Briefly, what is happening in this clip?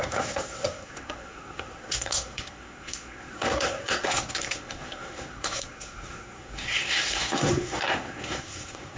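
Scattered clicks and taps of a small screwdriver, screws and the plastic housing of a kitchen food scale being taken apart.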